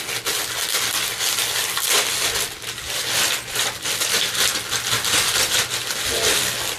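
Clear plastic bag holding a flat-pack trolley's screws and small parts, crinkling as it is handled and opened, with sharp crackles.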